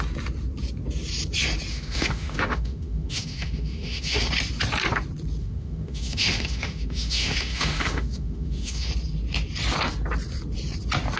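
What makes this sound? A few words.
book pages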